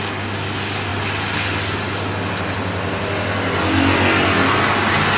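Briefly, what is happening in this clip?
Traffic on a wet street.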